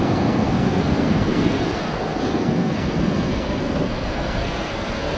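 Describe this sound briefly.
Ocean surf washing around a GoPro in the shallows, in repeated swelling and ebbing surges, with wind buffeting the microphone.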